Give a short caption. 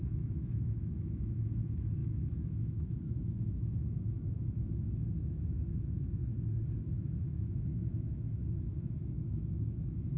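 Steady low cabin rumble of a Boeing 777-300ER climbing after takeoff: its GE90-115B jet engines at climb power and the rush of air past the fuselage, heard from a passenger seat.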